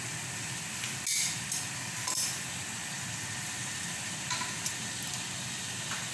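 Hot oil sizzling in a pot as fried chicken pieces are lifted out with metal tongs, with a few sharp clicks of the tongs against the pot and bowl. A steady low hum runs underneath.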